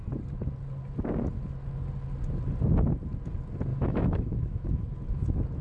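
Wind buffeting the microphone: a steady low rumble that swells in gusts a few times.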